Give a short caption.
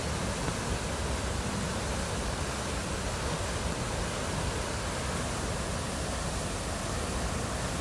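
Rushing water of a mountain stream swollen into a flood by heavy rain: a dense, steady wash of water noise.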